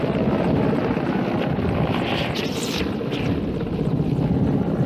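Military transport helicopter hovering low overhead with a load slung beneath it on a cable, its rotor chop beating steadily.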